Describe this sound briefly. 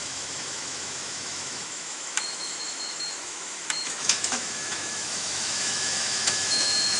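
Canon imageRUNNER 2520 copier starting a copy job.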